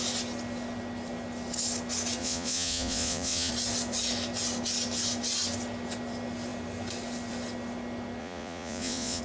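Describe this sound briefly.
A small piece of emery cloth rubbed by hand over the edge of a fibre-reinforced phenolic gear blank, in three spells of quick scratchy strokes with pauses between: deburring, taking the fuzz off the cut edge.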